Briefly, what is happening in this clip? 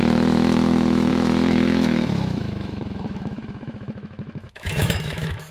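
Small single-cylinder go-kart engine running at a steady high speed.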